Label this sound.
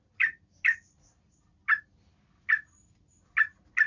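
bulbul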